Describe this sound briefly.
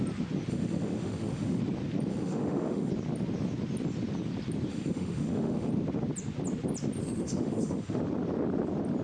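Steady low wind rush across the microphone, with faint single high chirps throughout.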